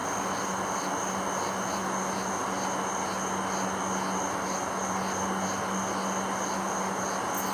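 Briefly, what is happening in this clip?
Night insects trilling steadily in a fast, even pulse, with a steady low hum underneath.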